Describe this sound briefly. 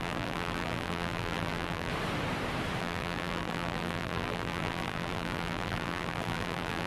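Waterfall close by: a steady rush of falling water and spray.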